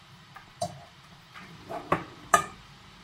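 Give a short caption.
A metal spoon knocking and scraping against a stainless steel pot of minced meat being stirred.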